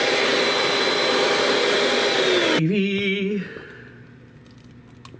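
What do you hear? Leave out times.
Handheld electric mixer running steadily while whisking flour and cornstarch into simmering gravy to thicken it.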